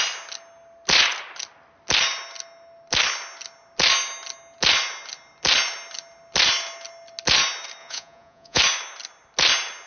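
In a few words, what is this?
rifle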